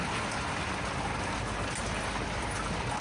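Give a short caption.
Hail mixed with rain falling on a wooden deck: a dense patter of small hailstone ticks over a steady rain hiss.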